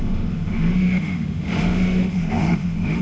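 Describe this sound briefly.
ATV engines idling, with engines revving up and down several times.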